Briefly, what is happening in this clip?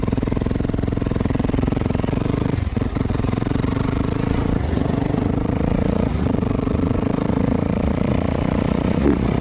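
Motorcycle engine running continuously, its pitch dipping and rising a couple of times under the throttle.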